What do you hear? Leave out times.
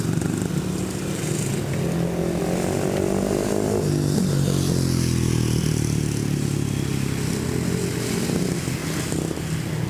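Speedway bike's single-cylinder engine running laps on a shale track.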